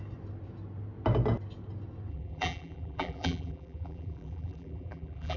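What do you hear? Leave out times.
Ceramic dishes and a wooden cutting board being handled on a kitchen counter: about eight short knocks and clinks at irregular intervals.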